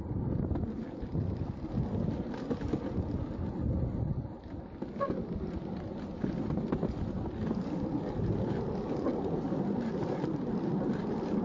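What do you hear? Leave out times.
Wheels of a pedal-powered 7¼-inch gauge rail velocipede running along the track at speed, a steady rumble.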